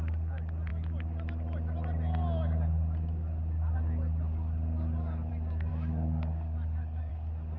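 A steady low engine hum runs throughout, with faint distant voices and short clicks over it.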